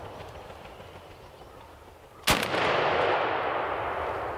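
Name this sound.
wild turkey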